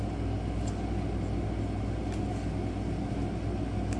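Steady low background hum, with a few faint clicks of trading cards being flicked through by hand.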